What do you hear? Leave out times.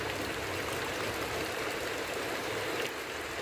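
Heavy rain drumming steadily on a tin roof, with water running off the eaves, and now and then a low rumble underneath.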